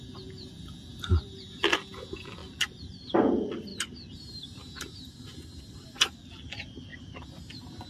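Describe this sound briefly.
Birds chirping in quick, repeated high notes, with chickens clucking, over scattered sharp clicks and smacks of someone eating sticky rice and grilled fish by hand.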